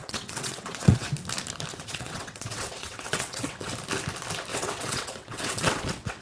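Plastic packaging bags crinkling and rustling in irregular crackles as a laptop is slid out of its double wrapping. Two dull knocks, the loudest sounds, come right at the start and about a second in.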